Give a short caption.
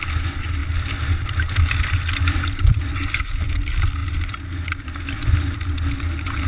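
Mountain bike rolling down a rough, loose slate trail: a steady low rumble of wind on the GoPro's microphone over the rattle and chatter of the bike on the rocks.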